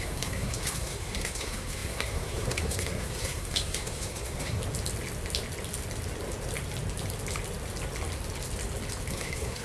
Paderewski Dr, Buffalo, NY, USA - Abandoned Walkway at Buffalo Central Terminal - Dripping Rain & Distant Trains
Buffalo Central Terminal was an active station in Buffalo, New York from 1929 to 1979. Now abandoned, much of the building infrastructure remains and there is active railroad use nearby. This recording is with a H2N as rain falls through the holes in the ceiling of the abandoned walkway and a few trains rumble slowly by in the near distance. City sounds (cars, sirens) can be heard as well (and also a swooping seagull).
New York, United States of America, 18 May 2020